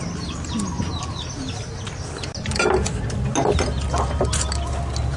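Chickens chirping and clucking in the background, a run of short, high, falling chirps in the first half. About two and a half seconds in come two louder, short, noisy eating sounds as noodles are slurped from a bowl.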